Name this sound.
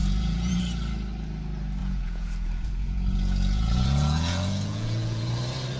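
car engine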